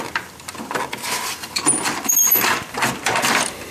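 The plastic cooling shroud of a Dell PowerEdge 1900 server being lifted out of the metal chassis: an irregular run of clicks, knocks and rattles, loudest in the middle and again near the end, with a couple of brief high squeaks about two seconds in.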